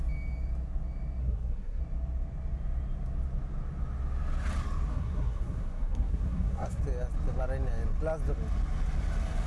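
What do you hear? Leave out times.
A car's engine and road noise heard from inside the cabin while driving slowly in town traffic: a loud, steady low rumble.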